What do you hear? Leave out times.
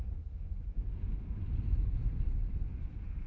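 Wind buffeting the camera's microphone: a loud, uneven low rumble.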